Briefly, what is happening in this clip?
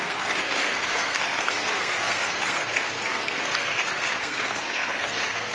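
Steady applause: many people clapping continuously.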